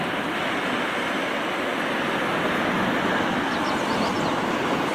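Boeing 747-8 freighter's four GEnx jet engines, a steady rushing roar as the jet rolls out along the runway just after touchdown.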